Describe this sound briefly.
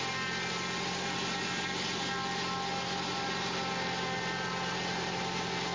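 Shop-built circular sawmill running under power.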